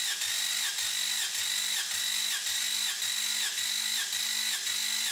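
Starter motor cranking a Toyota 5VZ-FE 3.4 L V6 with its spark plugs out for a compression test: a steady high whine that dips slightly in a regular rhythm about twice a second.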